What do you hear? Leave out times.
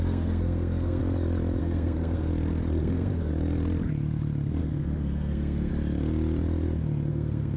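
Honda CRF230F's single-cylinder four-stroke engine running on a trail ride downhill, its engine speed rising and falling several times.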